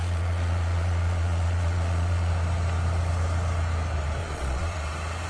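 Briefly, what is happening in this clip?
Crawler bulldozer's diesel engine running under load as it pushes soil, its pitch stepping up and down as the load changes.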